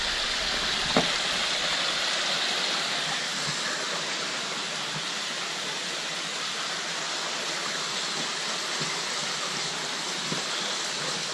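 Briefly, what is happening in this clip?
Creek water rushing steadily over rocks, with scattered footstep knocks on wooden footbridge planks.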